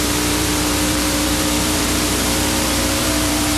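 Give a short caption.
Steady hiss with a constant electrical hum beneath it: the noise floor of an old analog videotape recording, with no other sound.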